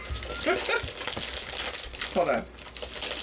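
Plastic blind-bag wrapper crinkling as it is pulled and torn open by hand, with short bits of talk.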